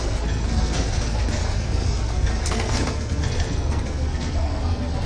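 Cabin noise of a double-decker bus on the move, heard from the upper deck: a steady low engine drone under road noise, with a few brief knocks and rattles about halfway through.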